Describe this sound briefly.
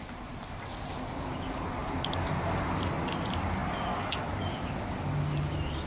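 Calico kitten chewing and biting soft pieces of Whiskas Junior chicken cat food, giving small wet clicks and crunches.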